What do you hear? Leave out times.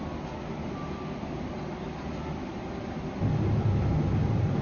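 Jet airliner cabin noise aboard a Boeing 777-300ER.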